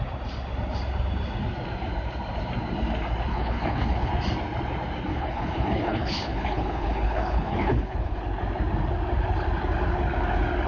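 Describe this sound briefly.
Heavy diesel truck engine running steadily as the loaded flatbed moves slowly.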